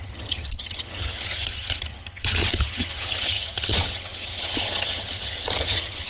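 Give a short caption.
Grass and weeds being gripped and torn up by hand: rustling and tearing.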